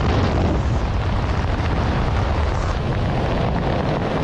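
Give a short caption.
Loud wind rushing over the microphone of a skydiver in freefall.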